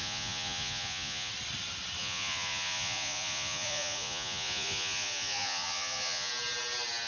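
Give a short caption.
Angle grinder with a diamond cutting disc running and slicing lengthwise through PVC pipe, the motor's pitch wavering as it takes and sheds load.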